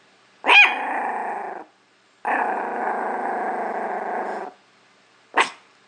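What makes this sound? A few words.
dog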